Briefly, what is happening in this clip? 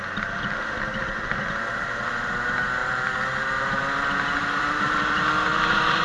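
Racing kart engine heard from on board.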